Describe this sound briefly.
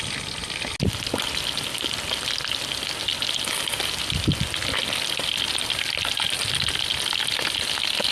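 Whole fish frying in hot oil in a metal wok, a steady sizzle, with a metal spatula scraping and knocking against the wok as the fish are turned.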